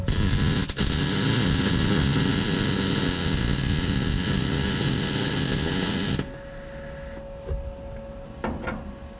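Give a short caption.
MIG welder stitch-welding a thin sheet-steel floor reinforcement plate.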